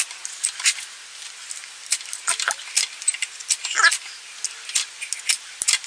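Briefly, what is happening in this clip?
Knife spine scraped hard down a ferrocerium rod, striking sparks onto fatwood shavings.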